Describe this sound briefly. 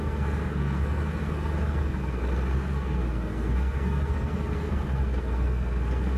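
Truck engine running steadily as the truck drives slowly, a low drone that swells and eases slightly.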